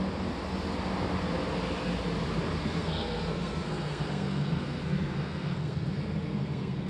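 Steady rumble of road traffic on an elevated highway, with a low drone.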